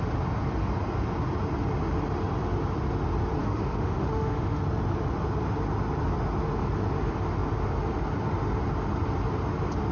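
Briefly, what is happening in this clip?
Steady in-flight cabin noise of an Airbus A220-300: an even, low rush of airflow and engine noise heard from a window seat.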